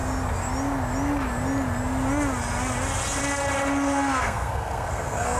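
Distant buzz of the E-flite Night Timber X's electric motor and propeller, its pitch wavering up and down as the throttle is worked through aerobatics. It is loudest about three to four seconds in, then drops away sharply, and comes back near the end.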